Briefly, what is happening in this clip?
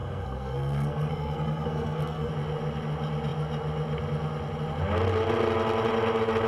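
Speedboat engine running under way.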